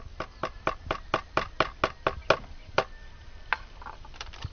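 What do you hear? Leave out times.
A wooden stick tapping and scraping inside a foil sachet as fungicide powder is scooped out.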